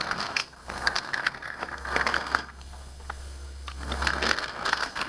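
Wooden toy train cars rolling along wooden track, their wheels rattling and clicking over the track joints in an uneven clatter.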